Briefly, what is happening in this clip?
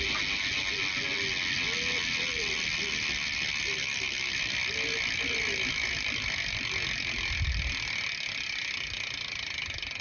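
Cinema VX2 cassette hub freewheeling, its pawls ratcheting in a fast, high-pitched buzz of clicks.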